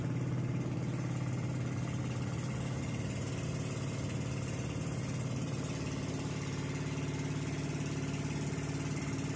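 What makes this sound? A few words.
boat engine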